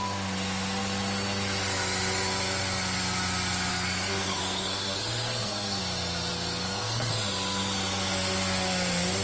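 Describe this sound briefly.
Bissell Helix upright vacuum cleaner running on carpet.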